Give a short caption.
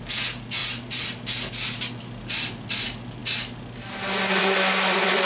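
Aerosol spray-paint can sprayed in about eight short bursts.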